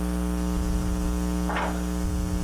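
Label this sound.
electrical hum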